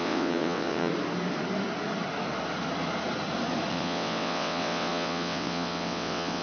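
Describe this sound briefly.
Tram passing close by: its wheels run on the rails under a steady rushing noise, with a faint motor whine.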